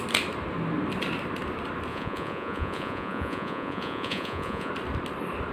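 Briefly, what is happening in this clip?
Gold mirror cube's layers being twisted by hand: scattered light plastic clicks and clacks, a few at a time, over a steady hiss.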